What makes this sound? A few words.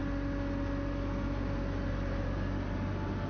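skid steer engine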